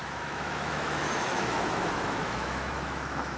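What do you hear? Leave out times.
A car driving along a street: a steady rush of engine and road noise that swells and eases.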